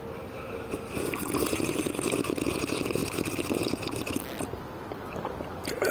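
Distant thunder rolling: a crackling rumble that swells about a second in and dies away after about three and a half seconds.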